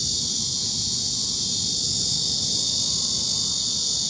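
Steady, high-pitched chorus of insects such as crickets or cicadas, over a low steady rumble.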